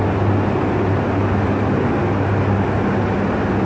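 Paint booth ventilation running: a steady machine hum with a constant rush of moving air.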